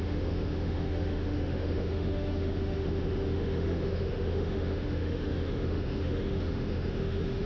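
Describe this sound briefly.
Riverboat engine running steadily at low speed, a loud, even drone that holds one pitch, with the boat slowed nearly to a stop.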